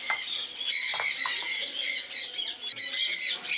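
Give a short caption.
Many birds chirping and squawking together in a dense, continuous chorus, with scattered short clicks and wing flaps.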